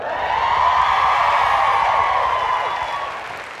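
Studio audience applauding, swelling within the first second and dying down toward the end.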